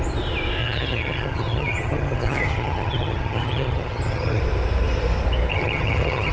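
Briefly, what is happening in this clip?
Birds chirping outdoors, many short falling chirps scattered throughout, over a steady low background rumble.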